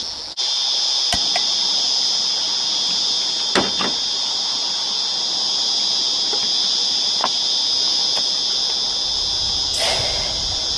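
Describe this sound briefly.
Chorus of cicadas droning steadily in a high pitch, briefly dropping out a few times, with scattered clicks and knocks of camping stove gear and a plastic bottle being handled.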